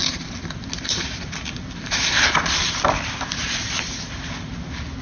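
A page of a picture book being turned by hand: a sharp tap about half a second in, then paper rustling and crinkling for about two seconds, with a few light taps as the page settles.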